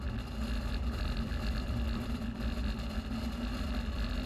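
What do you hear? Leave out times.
Glider's single main wheel rolling over a grass strip after touchdown: a loud, steady rumble and rattle through the airframe that starts suddenly.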